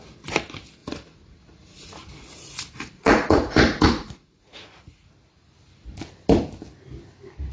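Plastic rustling and scraping as a sleeved trading card is slid into a rigid plastic toploader, with a quick cluster of sharp scrapes about two and a half to three and a half seconds in and another single one about six seconds in.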